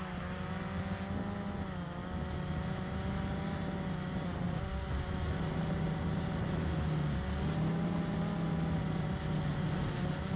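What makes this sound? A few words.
drone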